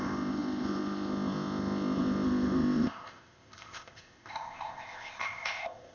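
Capsule coffee machine's pump buzzing steadily as it brews coffee into a mug, then stopping abruptly about three seconds in. After that come a few light clinks of a stainless steel milk jug being picked up and handled, one of them ringing briefly.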